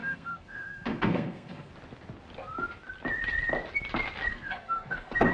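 A person whistling a cheerful tune in clear, stepping notes, with several dull knocks among them.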